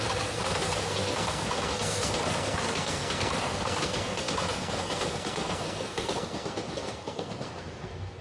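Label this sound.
train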